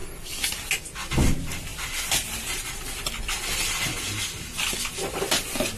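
Paper and foil-card gift envelopes being handled: soft rustling with a few short taps and crinkles, the loudest about one and a half seconds in.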